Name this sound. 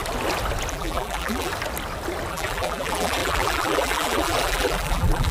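ocean waves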